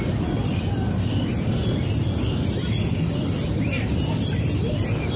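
Near-quiet rural pond ambience: a faint, very high insect call pulsing about three times a second, with a few faint bird chirps.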